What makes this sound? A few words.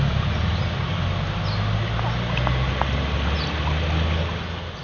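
water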